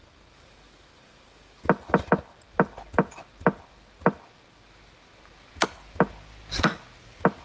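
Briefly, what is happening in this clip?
Chess.com analysis-board move sounds: short, sharp wooden clicks, one for each move as the moves are stepped back to the starting position and forward again.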